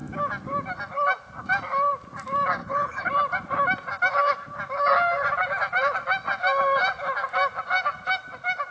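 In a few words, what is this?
goose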